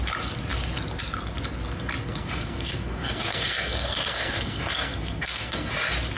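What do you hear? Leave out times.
Plastic-gloved hands pulling apart a piece of braised chicken close to the microphone, with the gloves crinkling and the meat tearing, mixed with eating: an irregular run of short crackles and clicks.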